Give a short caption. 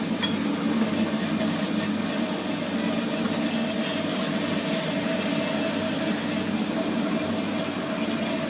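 Steady low rushing of the burner heating water in the lower glass globe of a siphon coffee maker.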